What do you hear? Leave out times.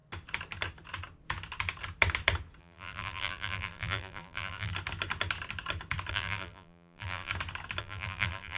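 Typing on a Redragon K654 BlueSiren full-metal mechanical keyboard with linear red switches: a fast, continuous run of keystrokes, pretty quiet, with a soft, cushioned sound, broken by two brief pauses.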